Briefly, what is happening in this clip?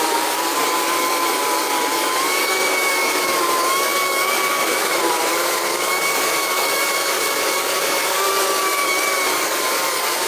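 Greenworks Commercial Optimus OCS800 cordless electric chainsaw pulling a 56-inch bar and chain through a large log: a steady high motor whine with chain noise, its pitch dipping briefly several times as the motor bogs under load.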